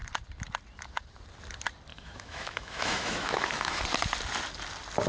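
A few sharp clicks and taps of handling, then plastic rubbish rustling and crinkling underfoot as someone moves through it, with a louder knock about five seconds in.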